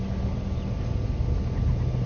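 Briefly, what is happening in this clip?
Waterhole ambience: a steady low rumble with faint, high bird calls over it.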